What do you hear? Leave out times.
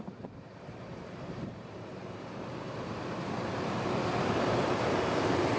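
Steady outdoor rushing noise of road traffic and wind.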